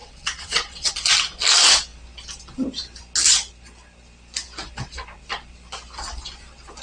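Checks, envelopes and papers being handled on a table: a run of short rustles and scrapes, the loudest and longest about one and a half seconds in, then lighter clicks and rustles.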